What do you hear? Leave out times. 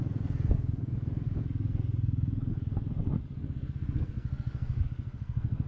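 Motorcycle engine running steadily on the move, its firing pulses close and even, with a few light clicks and knocks over it.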